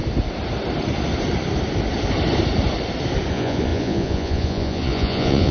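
Wind buffeting the microphone: a low, rumbling noise that swells and dips unevenly, growing a little louder near the end.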